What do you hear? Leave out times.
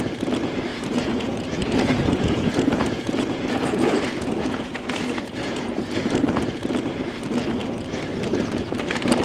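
A mountain bike rolling fast down a dusty dirt trail: steady crunching of the tyres on loose dirt.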